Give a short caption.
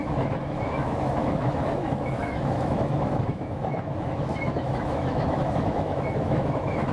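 Inside a ScotRail Class 318 electric multiple unit on the move: a steady rumble of wheels on the rails, with short faint high squeaks now and then.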